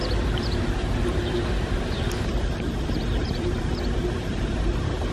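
Outdoor ambience: a steady low rumble and hiss with a few faint, short, high bird chirps scattered through.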